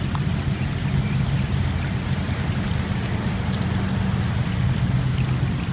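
Steady outdoor background noise: a low rumble with a few faint scattered ticks.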